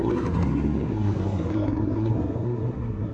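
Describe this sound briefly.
Semi trucks on a highway: a steady low diesel hum.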